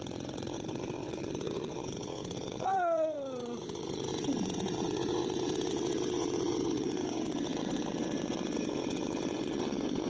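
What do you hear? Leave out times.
Small chainsaw cutting through red gram (pigeon pea) stalks at ground level to harvest them.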